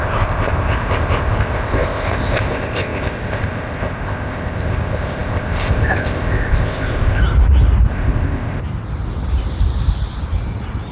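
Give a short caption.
A dog sniffing and snuffling through grass, over a faint low rumble.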